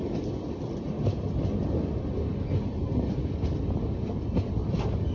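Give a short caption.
Passenger train running, heard from its open door or window: a dense rumble of wheels on rail, with occasional sharp clacks and wind buffeting the microphone.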